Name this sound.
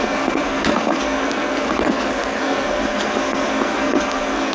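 computer mouse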